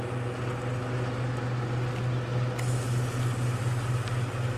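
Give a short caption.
Self-propelled grape harvester's diesel engine running steadily under load with a low hum.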